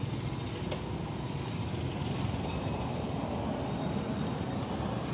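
Steady high-pitched drone of insects over a constant low rumble of background noise, with one brief click about half a second in.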